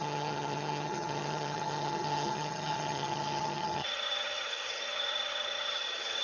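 Porter-Cable belt and disc sander running steadily with a board's corner held against the sanding belt, rounding it over. About three and a half seconds in, the sound changes abruptly to a thinner, higher-pitched whine.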